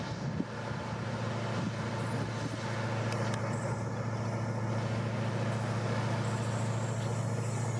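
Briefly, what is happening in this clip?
WDP4D diesel locomotive's EMD 16-cylinder two-stroke engine approaching with its train.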